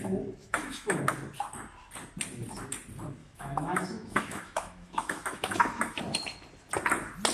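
Table tennis rally: the ball clicking sharply off bats and table many times in quick succession.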